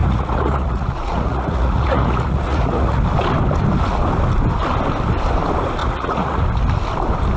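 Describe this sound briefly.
Water splashing and washing along the hull of a paddled sit-on-top kayak, with wind noise on the microphone.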